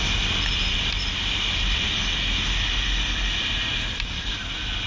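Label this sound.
ATV engine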